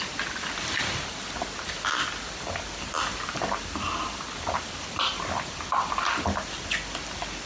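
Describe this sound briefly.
Lay's potato chips being bitten and chewed close to the microphone.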